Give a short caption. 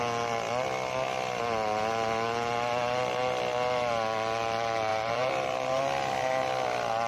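Two-stroke chainsaw held at high revs while ripping lengthwise along a sengon log, its pitch wavering as the load changes.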